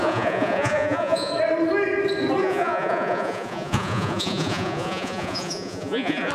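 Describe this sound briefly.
Basketball game play in a large echoing gym: a ball dribbled and bouncing on the court floor, mixed with players' voices calling out.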